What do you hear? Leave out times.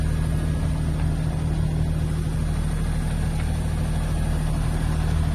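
A sailing yacht's engine running steadily, a low, even drone with no change in speed, while the boat motors through a calm with its sails hanging slack.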